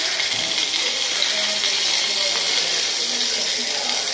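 Nigella seeds (kala jeera) sizzling in hot oil in a small kadai, a steady hiss.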